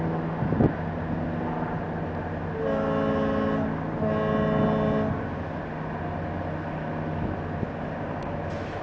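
A tugboat's diesel engines run with a steady low drone. About three seconds in, a boat horn sounds two blasts of about a second each, one close after the other.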